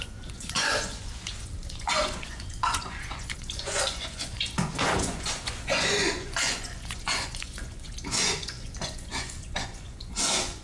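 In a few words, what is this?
sobbing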